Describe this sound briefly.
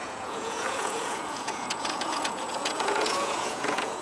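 Scale RC rock crawler's brushed electric motor and gear drivetrain whining as it crawls over rock and dirt, the pitch rising and falling with the throttle, together with tyres scrabbling on the surface.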